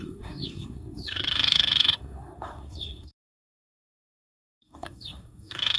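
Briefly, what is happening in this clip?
Crescent-chested babbler (tepus pipi perak) calling.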